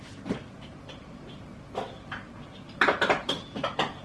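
Metal spoon scraping and clicking against a bowl as filling is scooped out, a few scattered clicks at first, then a quick run of scrapes and taps about three seconds in.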